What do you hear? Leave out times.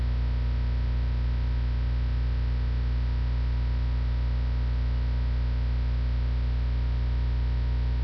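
Steady low electrical mains hum, with a few faint steady higher tones over it.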